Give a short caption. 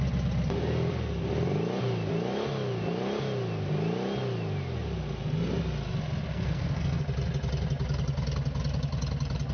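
The 1915cc flat-four engine of a Porsche 356 Speedster replica, breathing through dual Weber downdraft carburettors and a dual exhaust.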